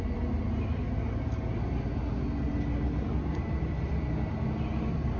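City bus in motion, heard from inside the passenger cabin: a steady low engine and road rumble with a faint steady whine above it.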